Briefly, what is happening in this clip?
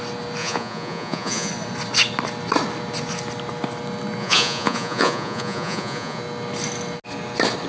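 Tennis balls hit with a racket on a hard court.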